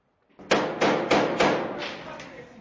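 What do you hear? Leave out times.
Gunfire in a street battle.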